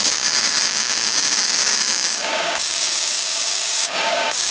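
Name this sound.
welder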